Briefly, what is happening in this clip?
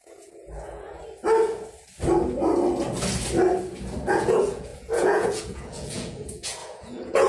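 Dogs barking in a shelter kennel, in repeated bursts with short pauses between them.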